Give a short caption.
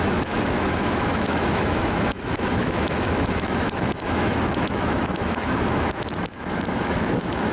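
Car driving along a road: a steady hiss of tyre and road noise over a low hum, dipping briefly a few times.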